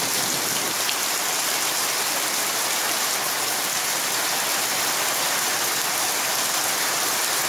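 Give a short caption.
Heavy rain pouring steadily onto a waterlogged lawn, splashing into standing water and puddles.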